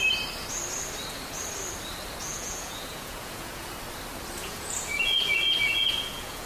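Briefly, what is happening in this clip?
Wild songbirds singing.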